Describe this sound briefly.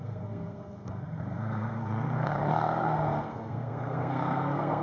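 Subaru Impreza GT's 2.0-litre turbocharged flat-four boxer engine revving hard as the car accelerates.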